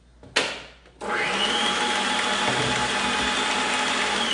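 Arno Planetária Deluxe 500 W stand mixer switched on, its motor running with a steady whine as the wire whisk beats egg yolks into whipped egg whites; the pitch begins to drop near the end as it slows. A short knock about half a second in, before the motor starts.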